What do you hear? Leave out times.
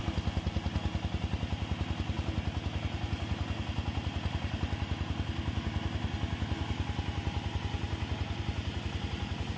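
Stationary engine driving a log sawmill, running steadily with a fast, even beat.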